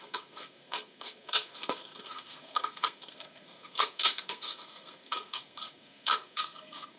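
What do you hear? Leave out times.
Small scissors snipping into a thin plastic cup.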